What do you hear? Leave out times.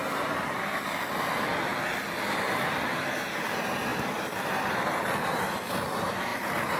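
Handheld gas torch burning with a steady hissing flame.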